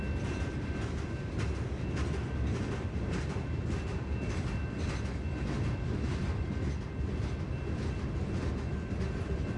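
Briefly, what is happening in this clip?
Freight train cars rolling past on the rails.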